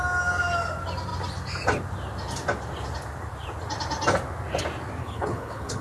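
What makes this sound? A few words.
animal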